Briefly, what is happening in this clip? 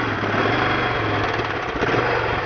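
Off-road motorcycle engines: one idling steadily.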